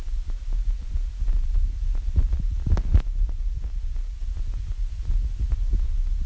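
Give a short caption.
Wind buffeting a phone's microphone outdoors: a loud, uneven low rumble with frequent knocks and pops.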